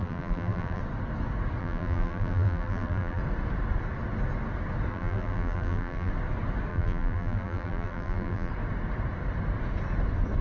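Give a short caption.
Car driving through city traffic: a steady low rumble of engine and road noise.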